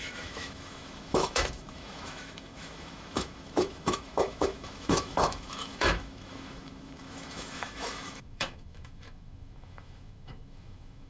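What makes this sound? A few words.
baking molds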